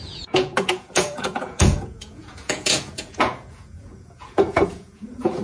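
Kitchen cookware clattering: a pan and utensils being handled, giving a run of irregular sharp knocks and clicks.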